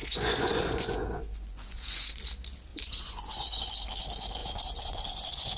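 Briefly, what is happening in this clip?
Fast, fine scratching close to the microphones.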